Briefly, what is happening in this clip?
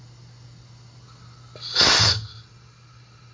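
Pneumatic control valve's positioner venting air in short hissing bursts as the valve is stepped through a signature test.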